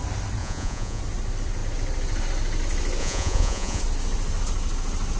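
Steady street traffic noise, with vehicle engines running, growing a little louder about one and a half seconds in.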